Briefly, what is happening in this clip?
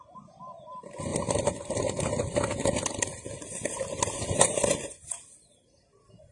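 Spotted dove cooing: a long run of short, evenly spaced coos.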